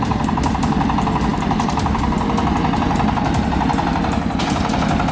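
An engine running steadily under load, with a fast, even pulse.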